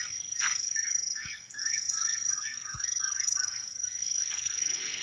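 Red-legged seriemas calling: a quick series of short, rising-and-falling notes, mostly in the first half, over a steady high-pitched insect trill.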